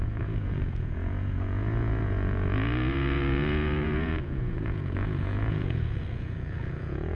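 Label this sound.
ATV engine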